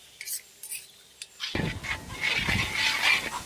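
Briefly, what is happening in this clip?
A steel spoon stirring and scraping thick masala gravy in a kadai as it sizzles and bubbles.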